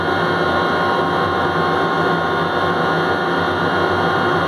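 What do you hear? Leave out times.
Ship's crane motor running steadily: a loud mechanical hum with several constant whining tones.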